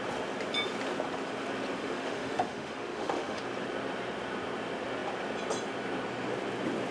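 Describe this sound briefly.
Steady mechanical rumble and hiss of industrial machinery, with a few sharp metallic clinks and knocks.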